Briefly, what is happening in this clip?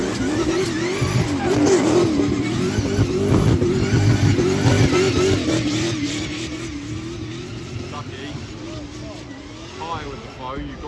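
Drift car's engine revving hard, its pitch rising and falling over and over as the car slides, with tyre squeal and scrubbing.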